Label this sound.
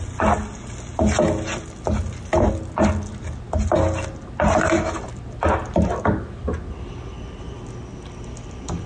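spatula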